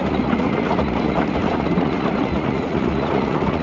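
Kids' battery-powered ride-on John Deere toy tractor driving across a wooden plank footbridge: its drive motor running and its plastic wheels rumbling over the boards.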